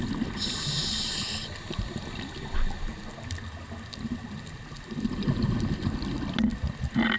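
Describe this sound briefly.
Scuba diver breathing through a regulator underwater.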